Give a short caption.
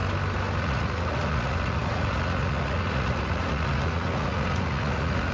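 John Deere 820 diesel tractor engine running steadily, pulling and driving a New Idea 551 square baler in the field.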